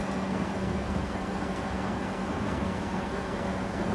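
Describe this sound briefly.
JR Central 211 series 5000 subseries electric train running, heard from inside a passenger car: a steady loud rumble of wheels and running gear.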